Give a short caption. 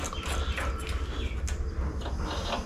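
Irregular light clicks and rattles as a loosened ratchet starter clutch is turned by hand and unscrewed from the mower engine's crankshaft, over a steady low hum.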